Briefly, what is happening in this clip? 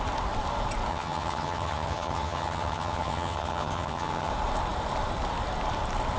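Road bike's tyres hissing over wet pavement while riding in the rain, a steady wash of spray and road noise with a thin steady tone under it.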